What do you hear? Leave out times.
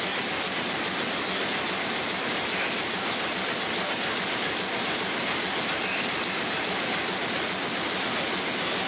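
Large Allen stationary diesel engine running: a loud, steady mechanical clatter.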